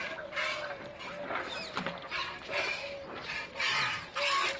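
Milk squirting from a cow's teats into a steel pail during hand milking: a rhythmic hiss of about two to three squirts a second, louder near the end.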